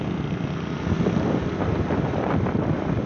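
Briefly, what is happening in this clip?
Motorcycle engine running while riding at speed, mixed with steady wind rush.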